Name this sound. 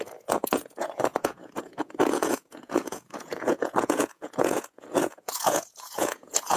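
ice chewing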